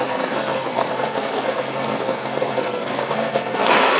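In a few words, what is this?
boat engine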